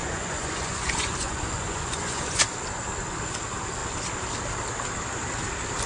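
Steady wind noise on the microphone with a thin, steady high tone, broken by a few short sharp clicks and rustles as a fish is handled into a mesh keep net. The sharpest click comes about two and a half seconds in.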